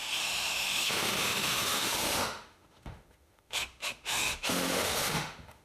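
Cordless impact driver running pancake screws through a steel Z closure into a standing seam metal panel: one long run of about two and a half seconds, then a few short bursts and a last run of about a second as the next screw is driven and seated.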